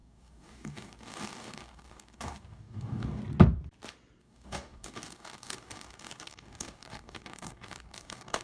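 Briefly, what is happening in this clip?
Clear plastic bag crinkling and rustling as a hand rummages through it, with a couple of thumps in between.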